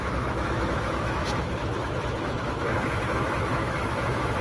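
Truck engine idling with a steady low, pulsing rumble.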